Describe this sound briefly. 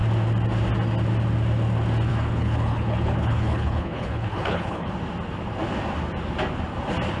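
Ibara Railway diesel railcar running along the line, heard from inside at the front: a steady drone of engine and wheels on rail.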